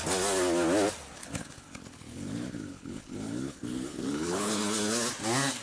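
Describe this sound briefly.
Enduro dirt bikes racing past one after another, engines revving hard and dropping through the gears as each rider accelerates along the dirt track. The engine noise rises and falls with each bike, with quieter gaps between passes.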